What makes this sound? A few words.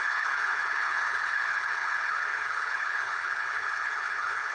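crowd applause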